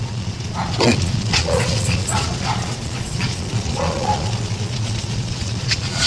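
A dog barking several times, over a low steady hum. One sharp, loud crack comes about half a second in.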